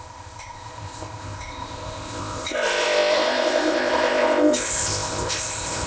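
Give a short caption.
CSX freight train's diesel locomotive horn sounding a chord.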